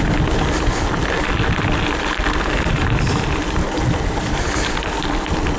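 Hardtail e-mountain bike rolling over a forest trail: steady tyre noise and low rumble with many small clicks, crackles and rattles from the ground and the bike.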